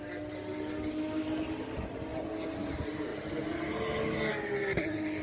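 Racing car engines running out on the circuit: one holds a steady note while another rises and then falls in pitch about three and a half to four and a half seconds in.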